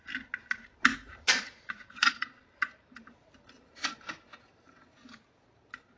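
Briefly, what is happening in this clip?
Small screwdriver tightening a screw into an electric iron's metal soleplate assembly: a run of irregular sharp clicks and ticks of metal on metal.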